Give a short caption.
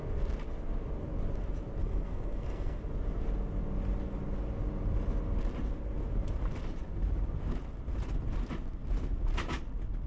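Class C motorhome heard from inside the cab.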